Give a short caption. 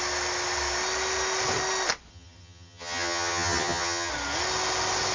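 Electric drill boring a hole through the plastic back casing of a portable 12 V power station.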